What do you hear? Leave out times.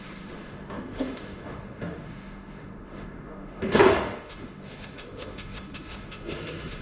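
Grooming scissors snipping a schnauzer's coat.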